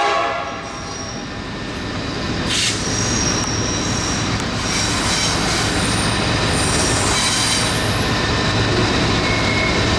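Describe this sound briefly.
Freight train hauled by NR class diesel-electric locomotives, their engines running and growing louder as the train approaches.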